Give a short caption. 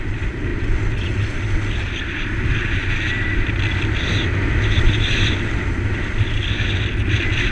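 Wind buffeting a moving action-camera microphone during a ski descent, a steady low rumble, with the hiss of skis scraping over packed snow that swells and fades with the turns.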